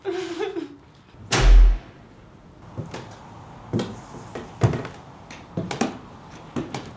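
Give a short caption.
A woman's strained breathing and short whimpers.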